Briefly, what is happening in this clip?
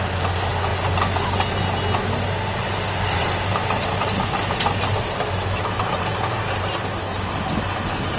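Heavy diesel engine of road-building machinery running steadily.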